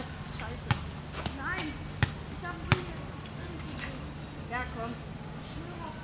kids playing football in a fenced area. comeniuzplatz, friederichshain, berlin. recorded with zoom 4hn - normalized.
the weather is beautiful.